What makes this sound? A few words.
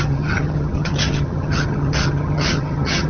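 marker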